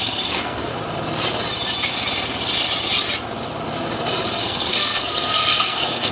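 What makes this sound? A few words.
circular saw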